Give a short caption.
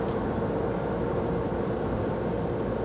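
Mazda NC Roadster on the move, its engine and road noise heard from inside the cabin as a steady drone with a faint steady hum tone.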